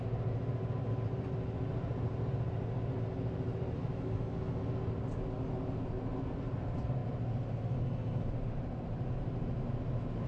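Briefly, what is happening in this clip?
Case IH 75C tractor's diesel engine running steadily under load, heard from the cab as the loader grapple pushes into a brush pile.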